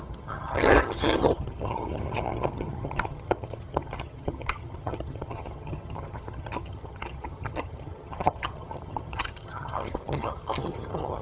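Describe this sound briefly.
Close-miked eating: a person biting and chewing food, with many short sharp mouth clicks throughout and a few louder bites.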